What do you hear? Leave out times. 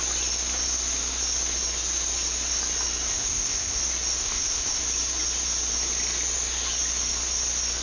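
Steady chorus of insects, crickets trilling high and unbroken, over a low steady rumble, with a few faint chirps here and there.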